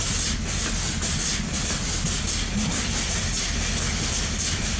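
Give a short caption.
Milking machine running in a dairy milking shed.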